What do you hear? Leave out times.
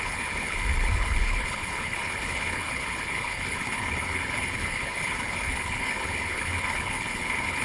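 Steady rush of river rapids flowing under and around the bridge.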